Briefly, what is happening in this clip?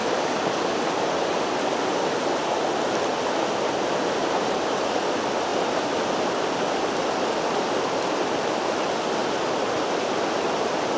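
Whitewater rapids of a mountain river rushing steadily over boulders: a constant, even water noise.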